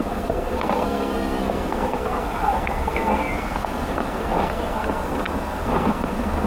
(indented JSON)
{
  "title": "Prinzessinengärten, Moritzplatz, Berlin, Deutschland - slightly subterranean soundscape",
  "date": "2022-05-20 18:45:00",
  "description": "Sounds of unclear origin mix with familiar sounds of the Berlin Rush hour, inkl. ambulance\n(Sony PCM D50, DIY mics)",
  "latitude": "52.50",
  "longitude": "13.41",
  "altitude": "34",
  "timezone": "Europe/Berlin"
}